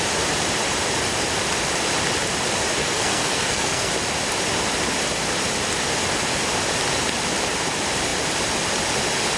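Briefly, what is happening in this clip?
Flood-swollen, muddy creek rushing over rocks: a loud, steady rush of storm floodwater.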